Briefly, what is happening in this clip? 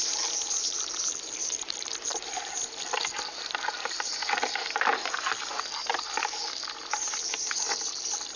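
A single manicou crab tapping and scrabbling with its claws: irregular light clicks and scratching, with a few sharper taps.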